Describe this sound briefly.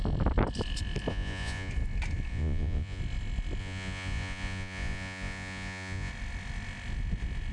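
Split air-conditioner outdoor unit running steadily.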